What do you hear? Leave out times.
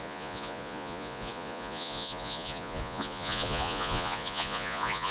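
Shallow creek water splashing and trickling as a mesh net is worked through it by hand.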